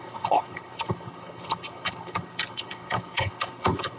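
Small Phillips screwdriver backing out a tiny screw from a laptop screen's metal mounting bracket: a run of light, irregular clicks, getting louder and quicker near the end.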